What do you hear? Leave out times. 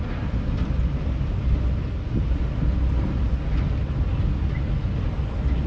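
Auto chair ride running along its track: a steady low rumble with a few light clicks scattered through it.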